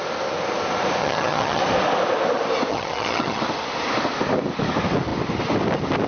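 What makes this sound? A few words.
freight train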